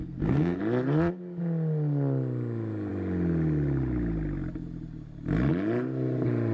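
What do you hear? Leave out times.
Audi A4 2.0T TFSI turbocharged four-cylinder through a JHM 3-inch performance exhaust, revved from idle in a series of quick throttle blips, some single and some in pairs. Each blip rises fast and falls back more slowly. After a lull near idle.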